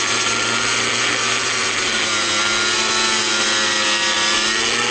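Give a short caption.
Small Hitachi 125 mm angle grinder with a thin, worn cut-off disc cutting through a thick steel bar held in a vise. The motor runs continuously while the disc grinds into the metal, and its whine sags and wavers in pitch as the load on the disc changes.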